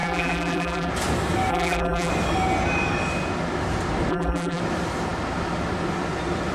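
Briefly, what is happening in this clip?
Tsukuba Express 1000-series train doors opening at a station stop: a short door chime of several clear tones plays.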